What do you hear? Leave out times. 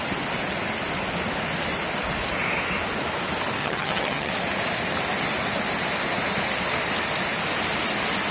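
Mountain stream rushing over rocks in small cascades, a steady, even rush of water.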